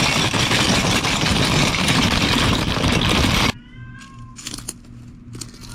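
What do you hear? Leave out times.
LEGO bricks clicking and tapping as they are handled and pressed together.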